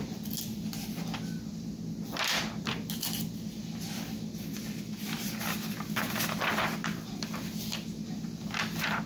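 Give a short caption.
Pages of a glossy magazine being turned and flipped by hand: papery swishes and rustles at irregular intervals.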